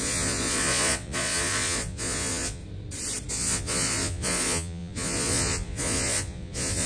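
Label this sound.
airbrush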